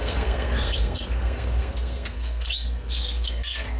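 Caged finches chirping: short high chirps every second or so over a steady low hum, with one brief sharp click-like noise near the end.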